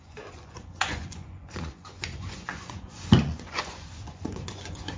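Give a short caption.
Cardboard box packaging being handled and opened by hand: a string of small taps, scrapes and rustles of cardboard flaps and inserts, with a few louder knocks and rattles now and then.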